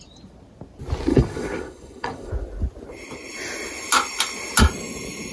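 Twin-burner cartridge gas camping stove being lit. A few knocks as it is handled, then a steady gas hiss starts about two and a half seconds in, and four sharp igniter clicks follow, the loudest about four and a half seconds in.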